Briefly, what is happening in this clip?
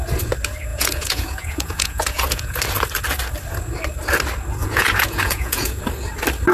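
Scattered light clicks and rustles of handling over a low steady hum.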